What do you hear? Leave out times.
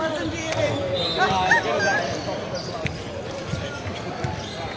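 Players' voices and calls in a large indoor sports hall, with the thuds of a ball bouncing on the wooden court floor between rallies of a volleyball match.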